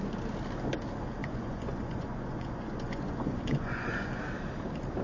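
Vehicle heard from inside the cab, rolling slowly over a rough dirt lot: a steady low engine and road rumble with a few small clicks and rattles.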